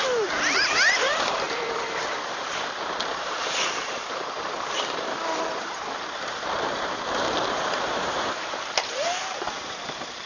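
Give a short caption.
Fast-forwarded road recording: a busy wash of traffic and wind noise, with brief gliding engine pitches from vehicles passing and a few sharp clicks.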